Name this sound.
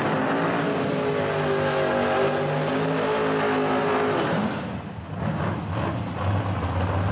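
race car engine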